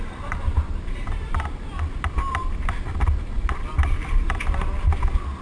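Bicycle rattling and knocking as it rides over stone paving, with an irregular run of sharp jolts over a low rumble. The knocks die down about five seconds in.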